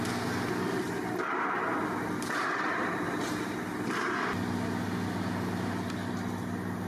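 Three sharp knocks, each followed by a short rush of noise, over a steady low hum that grows stronger about two-thirds of the way through.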